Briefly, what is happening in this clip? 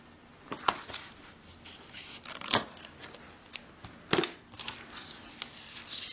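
Cardboard and paper being handled: a cardboard mailer opened and a pack of printed folded note cards unwrapped.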